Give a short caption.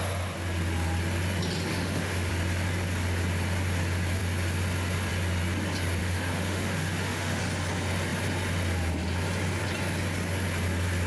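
Liebherr R 960 Demolition crawler excavator's diesel engine running steadily at close range, a loud, even, deep drone.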